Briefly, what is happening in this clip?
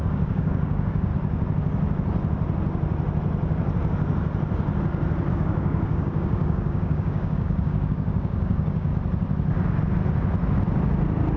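Aveta Ranger 110 motorcycle's small single-cylinder engine heard from the rider's helmet while riding.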